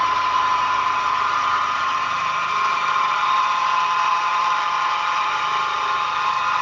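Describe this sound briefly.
Milling machine spindle running steadily with a high whine while a 1/8 inch end mill cuts a slot in a metal part as the rotary table turns it.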